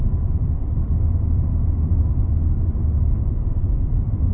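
Steady engine and road noise of a Mazda ND Roadster (MX-5) driving along, heard from inside the cabin as a low, even rumble.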